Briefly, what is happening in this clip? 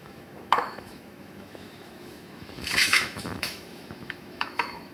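Stainless-steel cooking vessels clanking as a steamed idli-cooker plate is lifted out with a cloth and set down.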